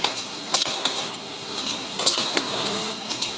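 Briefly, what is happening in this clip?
Horizontal flow wrap packaging machine running.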